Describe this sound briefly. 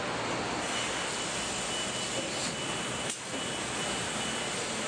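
Steady assembly-plant floor noise: an even hiss and hum of machinery and conveyors, with faint high tones from equipment coming and going.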